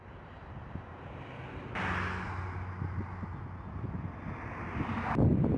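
Highway traffic noise: the tyre hiss and engine hum of passing cars and trucks. A louder stretch starts abruptly about one and a half seconds in and cuts off sharply. A heavy low rumble of wind buffeting the microphone follows near the end.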